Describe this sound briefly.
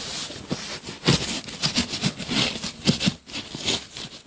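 Cardboard rustling, scraping and tearing in irregular scratchy bursts as the perforated tear strip of an Amazon cardboard mailer is pulled open and the card is handled.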